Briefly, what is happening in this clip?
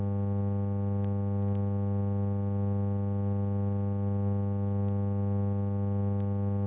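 Steady electrical hum, a low tone with a ladder of evenly spaced overtones that never changes. It is the background hum on the soundtrack of a silent archive film.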